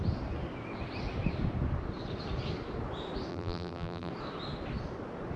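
Small birds chirping over and over, short high chirps coming several times a second with a brief warbling trill, over a low uneven rumble.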